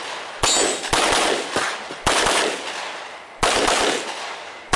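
Open-division race-gun pistol firing about a dozen rapid shots in short quick strings, with pauses of up to about a second between them. Each shot is sharp and trails off in a short echo.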